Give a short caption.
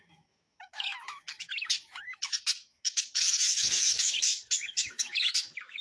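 Several pet budgerigars chattering and warbling.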